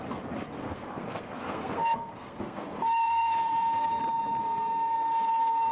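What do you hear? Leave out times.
Whistle of the Botchan Ressha replica steam locomotive: a brief toot.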